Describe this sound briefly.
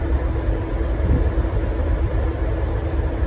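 V/Line N class diesel-electric locomotive, with an EMD 645 V12 two-stroke diesel, idling at standstill with a low, steady rumble.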